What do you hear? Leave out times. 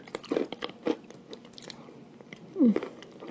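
Close-up mouth sounds of eating a thick, sticky white clay paste mixed with chalk: wet chewing broken by many sharp, irregular crunches and clicks.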